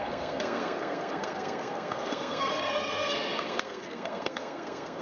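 Echoing indoor badminton-hall ambience: background voices and chatter, a few sharp knocks, and a high squeak about two and a half seconds in.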